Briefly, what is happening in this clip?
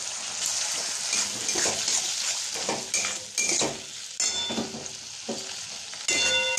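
Capsicum, onion and tomato sizzling in a metal kadai while a metal spatula stirs and scrapes them.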